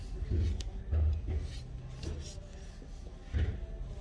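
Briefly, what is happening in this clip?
Hand tools being worked at the oil filter under a car: a handful of dull knocks.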